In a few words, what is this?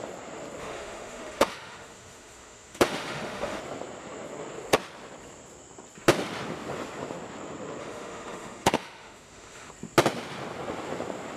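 fireworks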